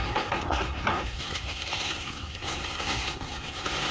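Clear plastic packaging crinkling and rustling as it is handled, with a few sharp clicks and taps in the first second or so.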